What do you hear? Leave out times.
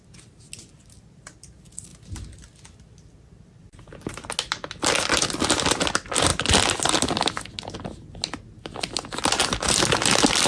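Plastic candy bag of Skittles Gummies being crinkled and torn open.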